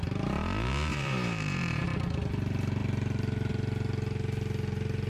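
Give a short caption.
Icebear Champion 125cc single-cylinder four-stroke mini bike idling steadily through its aftermarket My Trail Buddy exhaust.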